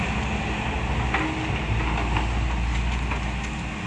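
Diesel engines of hydraulic excavators, a Kobelco and a SANY among them, running steadily as they dig in mud: an even, low drone.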